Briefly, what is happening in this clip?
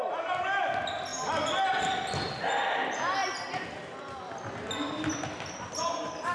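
Basketball game play in a large sports hall: a ball bouncing on the wooden court with sharp impacts throughout, under players' and bench voices calling out.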